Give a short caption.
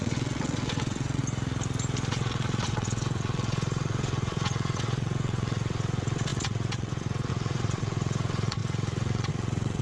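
Small engine of a homemade garden tractor running steadily under load, with scattered scraping and crunching as a rear-mounted tine breaks up packed snow.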